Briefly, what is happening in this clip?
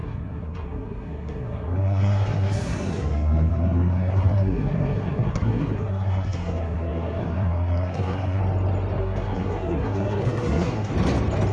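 Lower-deck interior sound of a London bus on the move.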